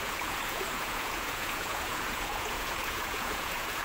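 Shallow creek water running steadily over rocks and bedrock, a continuous trickling babble.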